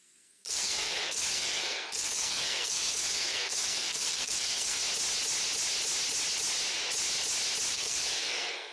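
Double D Armory SST AR-15 in 5.56 NATO firing a rapid semi-automatic string of steel-cased Tula rounds, the shots coming so fast they run together, with a brief break about one and a half seconds in. The mud-caked rifle keeps cycling without a stoppage.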